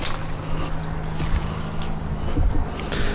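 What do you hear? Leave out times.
Footsteps through tall grass and weeds, with a few sharp clicks over a constant low rumble.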